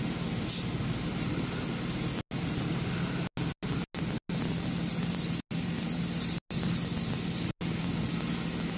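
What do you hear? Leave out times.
A truck's diesel engine runs with a steady low hum, heard from inside the cab.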